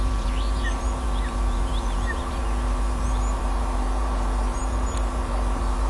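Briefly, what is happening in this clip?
Short bird chirps and calls scattered over a steady hum made of several fixed tones, with a low rumble underneath.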